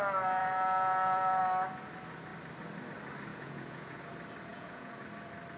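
Muezzin chanting the evening call to prayer over a mosque loudspeaker: a long, wavering held phrase that breaks off about one and a half seconds in. A pause between phrases follows, filled with the low hum of idling car traffic.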